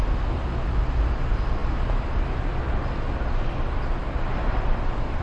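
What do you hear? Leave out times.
Steady low rumble under a continuous wash of background noise, with a faint hum running through it.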